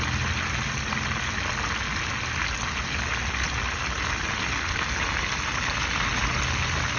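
Pieces of red snapper frying in hot oil in a pan: a steady sizzle that runs on evenly.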